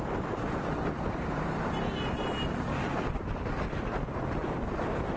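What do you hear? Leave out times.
Motorcycle engine running under way, buried in heavy wind rush on the microphone.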